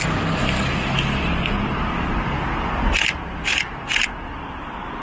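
Camera shutter firing three times in quick succession, about half a second apart, a little past halfway through, over a steady low rumble of road traffic.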